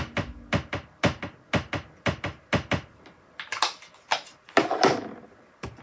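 Ink pad tapped repeatedly on a clear sentiment stamp on a stamping platform, a quick run of light taps to ink it. Then come a few louder thunks about three and a half and four and a half seconds in, the second the loudest.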